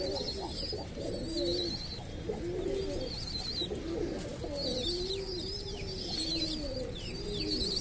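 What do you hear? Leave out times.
Domestic pigeons cooing over and over in their nest boxes, mixed with many short, high squeaks of squabs begging to be fed.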